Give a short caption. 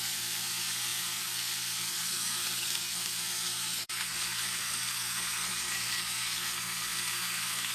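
Steak sizzling in a hot cast iron grill pan.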